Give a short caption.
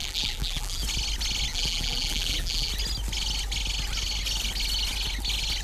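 A young hadada ibis begging from its parent with rapid, high-pitched chirping calls that keep up and swell in patches, over a steady low hum.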